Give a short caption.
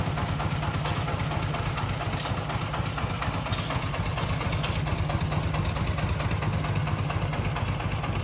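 Công nông farm truck's single-cylinder diesel engine idling steadily.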